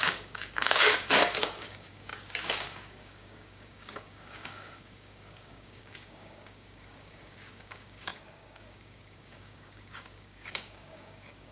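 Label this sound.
card pack wrapper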